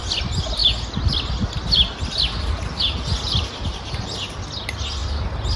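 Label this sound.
bird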